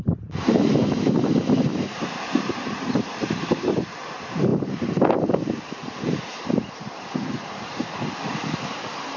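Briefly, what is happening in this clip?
Wind buffeting the microphone over surf breaking on rocks, in uneven gusts.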